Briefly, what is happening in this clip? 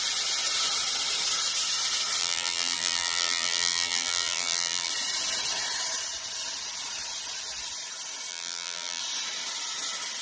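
CNC plasma cutter's torch cutting steel sheet.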